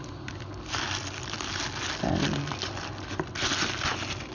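Product packaging being handled and opened: dense crinkling and tearing of plastic and cardboard, starting about a second in, with many small clicks and one loud sharp snap near the end.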